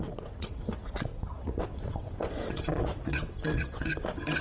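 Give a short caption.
Close-up mouth sounds of someone eating chow mein noodles: wet chewing and biting, with many short sharp clicks throughout.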